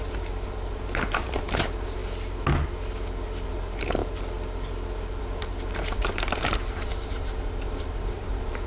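A deck of tarot cards being handled and shuffled by hand: scattered soft rustles and clicks, with one sharp knock about two and a half seconds in.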